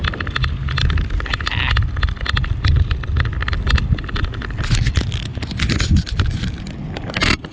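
Bicycle riding along a trail, with a steady wind rumble on the microphone and dense clicking and crackling from the ride. The sound drops off near the end.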